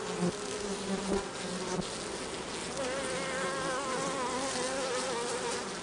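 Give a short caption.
Honeybee colony buzzing in an open hive, a steady wavering hum of many bees.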